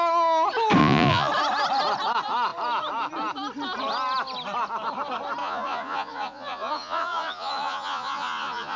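A man's drawn-out wail of dismay, then a short low whoosh about half a second in, followed by a crowd of villagers laughing together.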